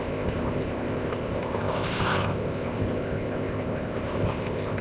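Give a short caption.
Steady wind rumble on the microphone with water splashing as a sea kayak is rolled.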